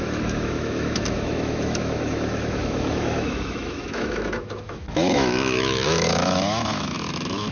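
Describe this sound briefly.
An engine running steadily.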